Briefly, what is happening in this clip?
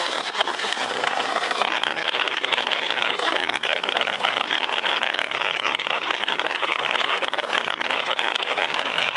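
Steady rushing noise of a vehicle driving along a dirt track at racing pace, with a fine rapid crackle mixed through it.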